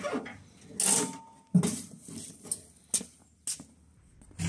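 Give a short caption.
A run of knocks, clanks and rustles from working at the back of a cargo tricycle's metal bed: the tailgate unlatched and wicker baskets handled on the bed.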